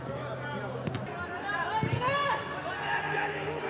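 Men's voices calling out around a football pitch. Two sharp knocks come about one and two seconds in.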